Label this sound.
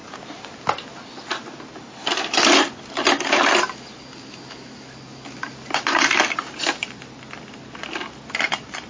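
plastic toys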